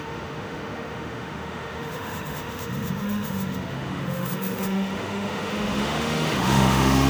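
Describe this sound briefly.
Engines of several vintage sports cars idling and pulling away in turn, each rising in pitch as it accelerates.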